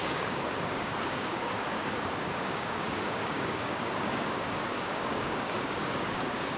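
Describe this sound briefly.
Steady rush of flowing water from a small mountain creek.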